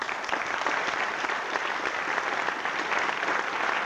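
Audience applauding. A few separate claps come just before, and within a fraction of a second it fills out into steady clapping from many hands.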